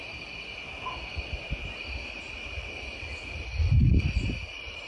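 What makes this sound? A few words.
dog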